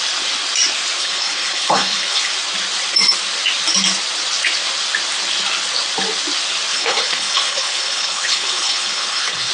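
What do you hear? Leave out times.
Duck slices sizzling steadily in a frying pan still on the heat, with scattered light clicks and knocks of chopsticks and a spoon against bowls and dishes.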